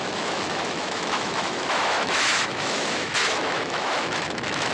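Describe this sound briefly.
Loud, steady wind rushing over the microphone of a moving motorcycle, with the bike's road and engine noise mixed in.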